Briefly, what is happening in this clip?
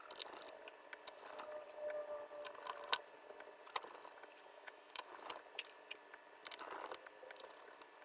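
Small screwdriver driving screws into an Akai MPC Element controller's casing: faint, scattered clicks and light scrapes as the screws are turned in.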